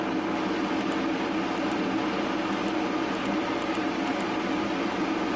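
Steady mechanical hum with an even hiss, like a room fan or air-conditioning unit running.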